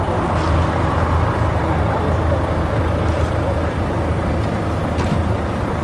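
Volvo FH500's 13-litre straight-six diesel idling, a steady low drone heard from inside the truck's cab.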